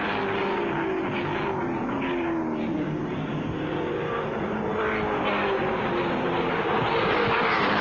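Touring race car engines running on the circuit, their notes holding and shifting as the cars go through a bend.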